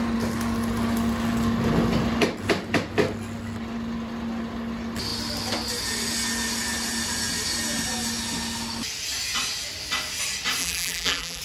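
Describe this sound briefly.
Arc welding on excavator track chain links.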